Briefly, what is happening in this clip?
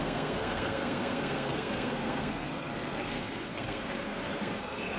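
City street noise with a tram going by on its rails.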